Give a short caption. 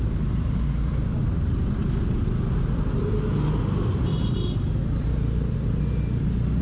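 Steady road and traffic noise of busy city streets, heard while riding a scooter through traffic.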